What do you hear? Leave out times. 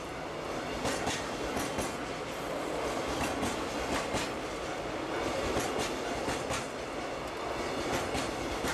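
DD51 diesel-hydraulic locomotive.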